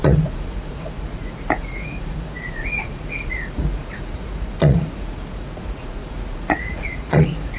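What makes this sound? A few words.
clicks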